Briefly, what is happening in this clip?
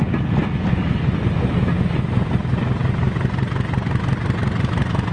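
LMS Ivatt Class 2MT 2-6-2T tank steam locomotive No. 41241 hauling a train of coaches past.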